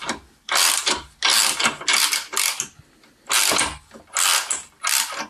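Ratchet wrench clicking in short repeated strokes, roughly one a second with a brief pause about two and a half seconds in. It is turning the bolt of a homemade press tool that is forcing a seized stud bolt out of the exhaust manifold flange.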